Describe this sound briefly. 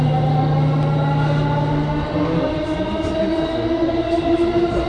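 JR Chuo Line electric train under way: its inverter and traction motors give a whine of several tones that rises steadily in pitch as the train gathers speed, over the rumble of wheels on rail.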